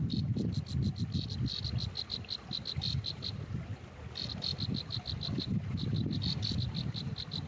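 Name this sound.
insect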